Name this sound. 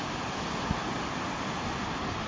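surf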